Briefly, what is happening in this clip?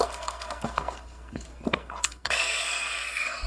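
Close-miked mouth sounds of sipping iced coffee through a straw and swallowing: a string of wet clicks and lip smacks.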